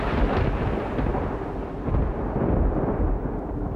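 Thunder rumbling and slowly fading, a deep noisy roll whose treble dies away over the few seconds.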